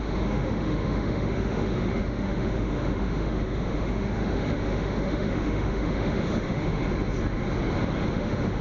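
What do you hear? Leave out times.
Single-engine light aircraft's piston engine and propeller droning steadily inside the cockpit, mixed with airflow noise.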